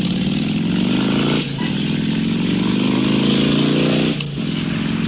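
Motorcycle engine accelerating through the gears: its pitch climbs steadily, drops sharply at each upshift about one and a half seconds in and again near the end, then climbs again.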